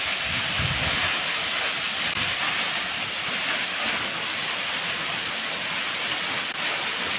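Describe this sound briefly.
Waterfall pouring down onto rocks close by: a loud, steady rush of falling water.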